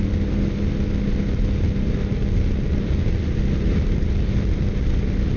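Suzuki Katana 600 sport bike's engine droning at a steady freeway cruise, heard through a helmet-mounted camera, with heavy wind rush buffeting the microphone. The pitch holds steady throughout, with no shifting or revving.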